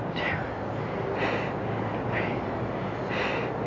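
A woman breathing hard in short, sharp breaths about once a second while doing banded squats. Underneath runs a steady rushing noise with a low hum.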